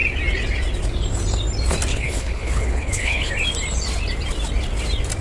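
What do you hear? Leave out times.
Forest birds chirping and calling here and there over a steady low rumble.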